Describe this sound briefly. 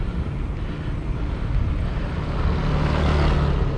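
Steady low rumble of wind and road noise from riding.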